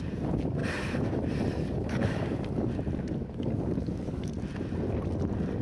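Wind buffeting the microphone: a steady low rumble, with a few brief hisses about half a second in.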